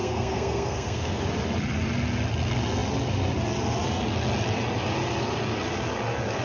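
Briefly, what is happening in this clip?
Several demolition-derby pickup truck engines revving hard at once, their pitches repeatedly rising and falling over a steady low rumble.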